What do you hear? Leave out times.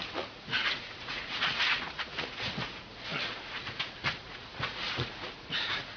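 Bare feet stepping, pivoting and shuffling on a carpeted floor with clothing swishing, in repeated quick rushes with a few soft thumps: the footwork and body turns of solo judo entry drills.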